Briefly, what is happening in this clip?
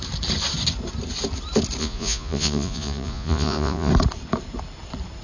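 Angora rabbit gnawing and chewing a compressed alfalfa cube: faint, irregular small crunches and clicks.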